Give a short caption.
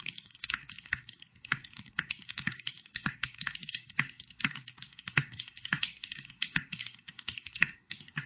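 Typing on a Sanction TKL mechanical keyboard with an aluminum plate, lubed and filmed vintage Cherry MX Black linear switches and DCS-profile keycaps.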